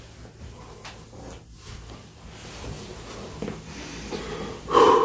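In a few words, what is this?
breath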